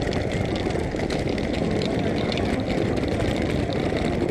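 Wheeled suitcases rolling over brick paving: a steady rattling rumble.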